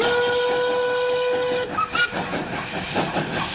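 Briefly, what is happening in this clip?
Steam locomotive working a passenger train, its exhaust beating rhythmically as it approaches.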